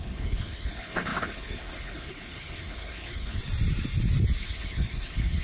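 A steady hiss, with a few low thumps about three and a half to four and a half seconds in.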